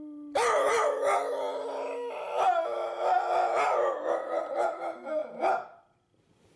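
Pet dog howling: one long, wavering, rough howl starts about half a second in and stops about six seconds in, over a steadier, lower held howl during the first two seconds.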